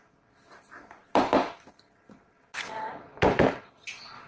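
Sharp taps and knocks in two quick pairs about two seconds apart, from cardboard motherboard boxes being handled close to the microphone.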